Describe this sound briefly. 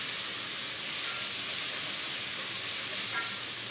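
Steady sizzling hiss from a pan on a gas stove, with several light clinks of kitchenware.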